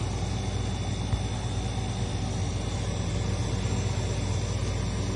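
Refrigerator compressor running with a steady low hum, just replaced and charged with gas.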